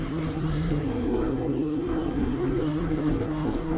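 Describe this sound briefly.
Motorcycle engine under way, heard from the rider's own bike.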